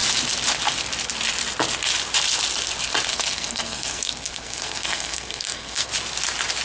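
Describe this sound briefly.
A shiny wrapper handled and unwrapped by hand, crinkling and crackling irregularly with small tearing sounds.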